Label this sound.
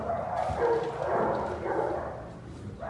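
dog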